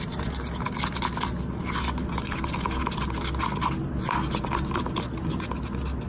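Metal palette knife scraping and stirring thick acrylic paint in a plastic cup: a run of small scrapes and clicks, with one sharper click about four seconds in.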